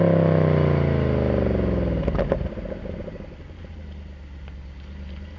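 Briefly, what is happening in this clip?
Mercedes C63 AMG V8 exhaust at the tailpipes, its note falling steadily as the car slows, with several sharp cracks on the overrun.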